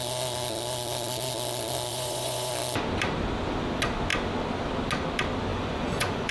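Sharp single clicks from a hand-held micro welding pen, one per pulse, as its fine tip tacks small gold jewelry parts held in tweezers. The clicks start about three seconds in, at irregular intervals and often in pairs. Before them there is only a steady low hum.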